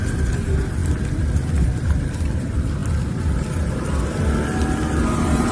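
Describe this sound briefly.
Motor vehicle running with steady low engine and road rumble, heard from inside while moving.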